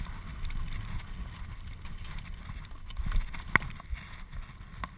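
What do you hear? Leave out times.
Mountain bike rolling fast over dirt singletrack: tyres rumbling on the trail.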